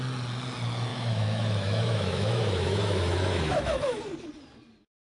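Farm pulling tractor's engine running hard under load as it drags a weight-transfer sled, growing louder. Near the end its pitch falls as it throttles down, and the sound fades out about four and a half seconds in.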